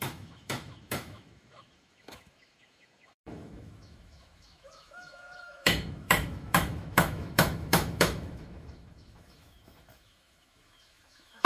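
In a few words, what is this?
wood striking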